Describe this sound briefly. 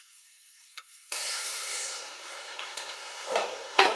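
Small metal clinks and knocks as steel gear-shaft parts are fitted into an aluminium Vespa engine crankcase half.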